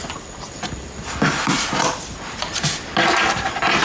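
Small paper cards being picked up, shuffled together in the hands and tapped on a wooden tabletop: faint rustling and a scatter of light taps, with a louder cluster of taps in the second half.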